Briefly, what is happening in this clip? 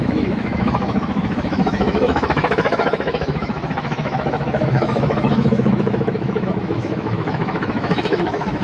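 Steady vehicle and traffic noise with indistinct voices mixed in.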